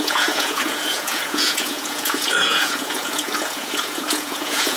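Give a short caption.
Running, splashing water with scattered small clicks and knocks, over a faint steady low hum.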